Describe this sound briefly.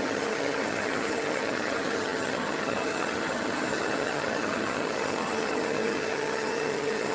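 Vacuum cleaner running steadily, its hose fitted with a grooming brush that sucks up loose fur as it is drawn through a Siberian husky's coat.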